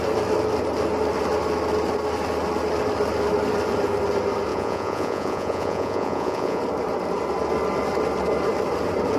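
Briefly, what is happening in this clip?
Motorcycle engine running steadily at highway cruising speed, mixed with wind and road noise heard from the rider's seat behind the windshield.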